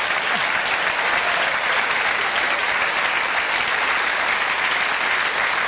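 Studio audience applauding steadily for a joke.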